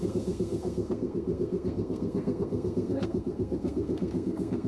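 Underfloor air compressor of a stationary Meitetsu 6800-series electric train chugging in a fast, even rhythm, about six beats a second. A hiss of air cuts off about a second in.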